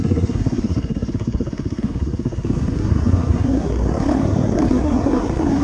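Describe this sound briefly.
Dirt bike engine running under load as the bike is ridden along a rough trail, heard close up from a helmet camera, the engine note rising and falling as the throttle is worked.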